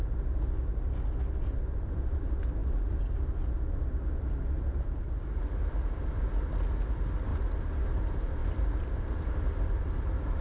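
Land Rover Defender driving along a gravel dirt track: a steady, heavy low rumble of engine and tyres on the loose surface, with faint scattered ticks of grit, heard from inside the cab.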